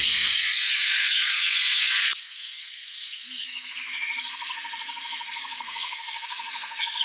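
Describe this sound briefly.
Birds chirping.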